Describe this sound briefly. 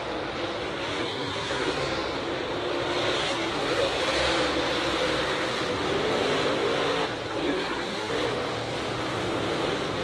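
A field of dirt late model race cars running their V8 engines at racing speed. The engine notes rise and fall over and over as the cars lift off and get back on the throttle lap after lap.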